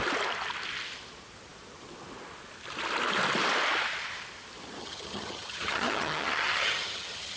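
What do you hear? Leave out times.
Sea waves.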